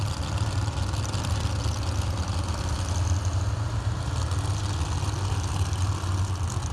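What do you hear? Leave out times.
Engines idling after a truck pull, under a heavy, steady low rumble.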